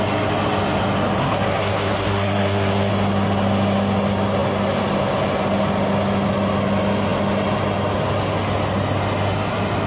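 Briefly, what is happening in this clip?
Kubota DC-68G combine harvester's diesel engine running steadily under load as the rubber-tracked machine labours through deep, soft mud, a constant low hum.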